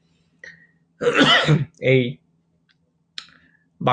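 A man clearing his throat: a rough voiced sound about a second in, then a shorter second one, with a faint click near the end.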